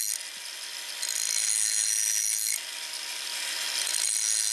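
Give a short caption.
Electric grinding wheel running steadily while a drill bit is ground on it in repeated passes.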